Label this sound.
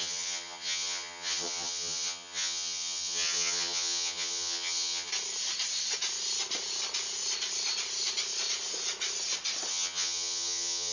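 spray can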